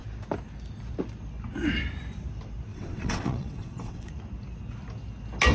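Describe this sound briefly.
Heavy exhales while straining on a socket wrench against a seized lug nut.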